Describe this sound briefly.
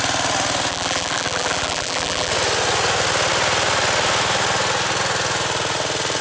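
The engine of a 1966 Montgomery Ward Garden Mark Squire 12 lawn tractor runs steadily, freshly started.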